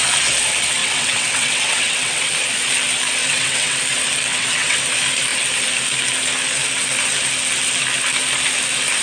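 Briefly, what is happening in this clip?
Slices of pork liver frying in a wok, a steady sizzle, with a few sharp clicks of metal tongs against the pan as the pieces are turned. They are being cooked until no more blood seeps out.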